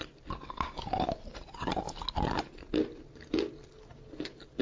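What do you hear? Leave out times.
Close-miked biting and chewing of wet chalk: a dense, irregular run of sharp crunches with pasty chewing between them.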